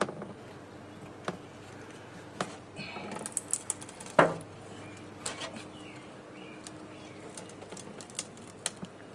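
Irregular knocks, clicks and taps of a cut wooden board being pried loose with a pry bar, with a cluster of them in the middle and the loudest knock just before the halfway point. A faint steady hum runs underneath.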